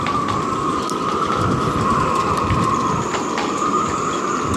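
Wind gusting across the microphone, with a steady whistling tone over the rushing noise and a few light clicks.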